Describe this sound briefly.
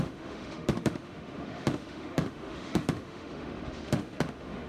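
Fireworks display.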